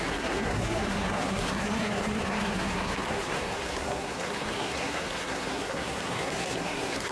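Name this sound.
wolf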